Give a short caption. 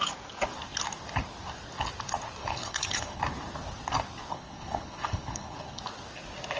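Close-miked chewing of bossam boiled pork and kimchi.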